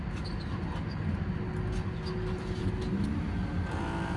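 A motor vehicle engine running steadily at close range, with a few light clicks. A set of steady tones comes in about four seconds in.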